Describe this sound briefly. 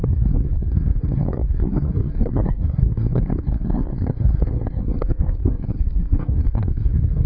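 Steady wind noise buffeting the microphone of a camera mounted on a moving motorcycle, with the motorcycle's engine running underneath.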